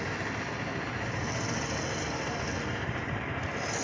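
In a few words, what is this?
wood lathe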